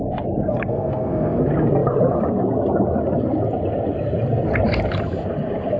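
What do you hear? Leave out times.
Muffled underwater gurgling and rumble recorded through a camera's waterproof housing on a scuba dive, with a few brief hissing bursts of exhaled bubbles from a diver's regulator.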